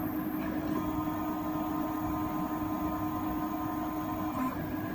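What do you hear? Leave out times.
FirePick delta robot's stepper motors whining steadily as they drive the effector through a Z-probe calibration move.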